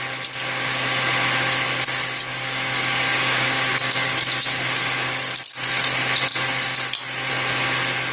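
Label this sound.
plastic part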